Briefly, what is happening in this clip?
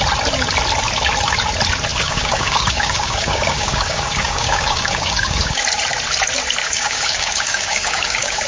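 Water trickling steadily, as from a small stream or spring.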